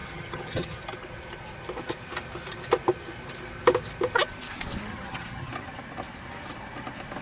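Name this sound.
table frame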